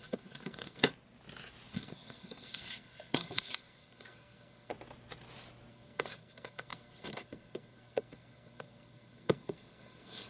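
Knife slicing and scraping through packing tape on a cardboard box, with scattered sharp taps and clicks from the blade and box being handled.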